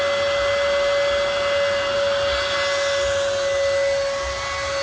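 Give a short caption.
Wood-trimmer spindle of a four-axis CNC router running at steady high speed, a constant whine over a hiss of cutting, as the bit carves a wooden cylinder turned on the rotary axis.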